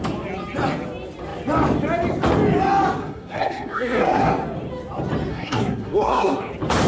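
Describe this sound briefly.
Pro wrestling ring impacts.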